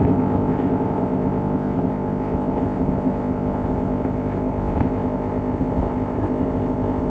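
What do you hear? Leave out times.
Can-Am XMR ATV engine running at a steady cruise on a gravel road, with tyre and wind noise underneath.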